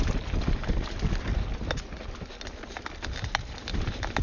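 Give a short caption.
Mountain bike riding over rocky singletrack: tyres crunching over rock and dirt, with many sharp rattles and knocks as the bike jolts over bumps.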